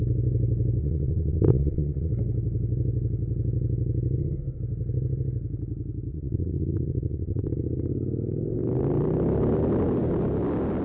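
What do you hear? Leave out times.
Suzuki SV650 V-twin engine running at low speed with a steady note.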